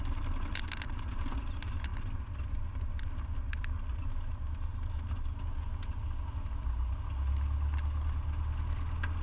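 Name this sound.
aircraft engine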